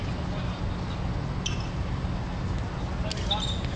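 Handball game on an outdoor court: players' voices calling faintly over a steady low rumble, with a few short high squeaks, one in the middle and two close together near the end.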